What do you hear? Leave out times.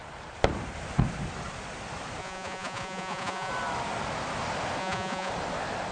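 Large aerial firework shells bursting as booms.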